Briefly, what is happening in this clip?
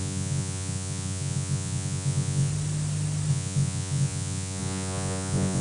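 Steady hiss with a low electrical hum underneath, from the recording and the tunnel's lighting, with no distinct events.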